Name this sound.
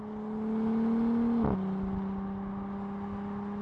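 car engine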